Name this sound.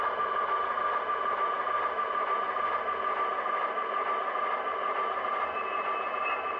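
model locomotive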